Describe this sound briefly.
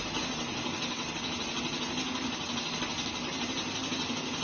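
An engine or motor-driven machine running steadily at one speed, with a fast, even beat and no change in pitch.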